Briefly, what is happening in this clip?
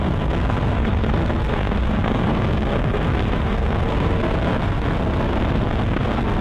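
A drone's motors and propellers running steadily in flight, picked up by the camera on board, with wind noise on the microphone; a loud, unchanging buzz.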